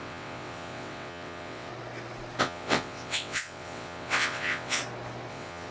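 A cluster of small clicks and light knocks between about two and a half and four and a half seconds in, as makeup containers and tools are handled and set down on a desk, over the steady low hum of a room fan running on low.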